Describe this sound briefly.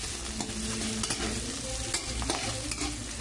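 Chopped onion sizzling in hot oil in a kadhai, with a spatula scraping and stirring it around the pan.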